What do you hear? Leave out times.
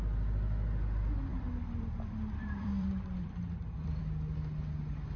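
Single-deck bus's drivetrain heard from inside the passenger saloon while driving.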